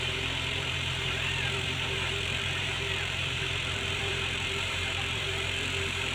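Electric fan running with a steady hum.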